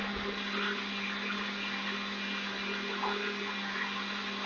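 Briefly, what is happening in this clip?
Countertop blender running steadily, blending a jar of liquid banana pudding mixture, with a steady low hum under the whir.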